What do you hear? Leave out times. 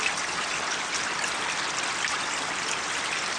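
Small forest creek running steadily: an even hiss of moving water, dotted with many tiny splashy ticks.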